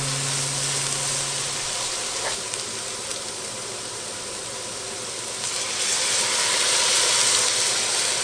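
Chopped vegetables and flour sizzling in a hot pot, then chicken stock poured in, the hissing and splashing growing louder from about five and a half seconds in.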